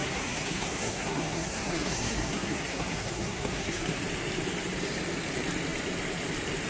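Small stream running steadily over stones, an even, unbroken rush of water.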